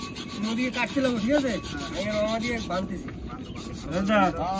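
Repeated hand rubbing or scraping, a rapid rough stroking that keeps on through the whole stretch, with men's voices talking quietly underneath.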